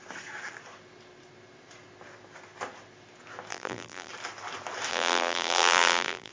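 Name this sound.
plastic bag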